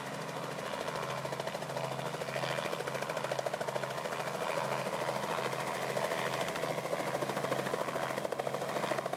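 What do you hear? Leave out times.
Robinson R44 helicopter with its Lycoming six-cylinder piston engine running and rotor turning, a steady hum of engine and rotor tones.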